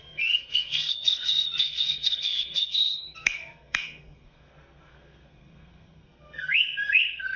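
A cockatiel whistling: one long high whistle lasting about two and a half seconds, then two short clicks, then three quick rising whistle notes near the end.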